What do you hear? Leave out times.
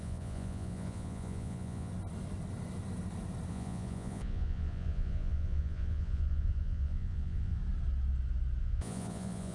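Harley-Davidson Street Glide Special's V-twin engine running at low speed, a steady low rumble.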